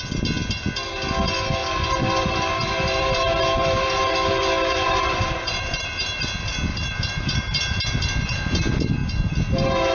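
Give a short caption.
Union Pacific diesel freight locomotives sounding a multi-note air horn in long blasts as the train approaches a grade crossing.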